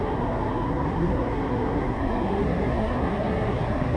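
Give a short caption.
Steady, even rush of fast-flowing river water below a dam.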